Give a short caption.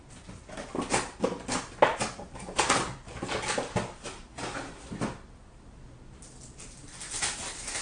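Cardboard box and foil card packs being handled and opened: a run of short rustles, crinkles and taps.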